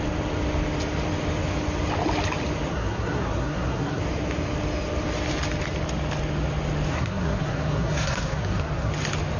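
Steady outdoor background noise with a low hum, broken by a few short clicks and taps, the sharpest about eight and nine seconds in.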